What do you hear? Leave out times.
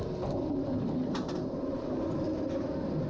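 Steel roller coaster train rolling along its track: a loud, steady rumble of wheels on rail.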